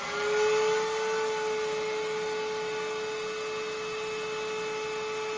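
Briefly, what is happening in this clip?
Router spinning a half-inch straight bit in a router table, a steady high whine.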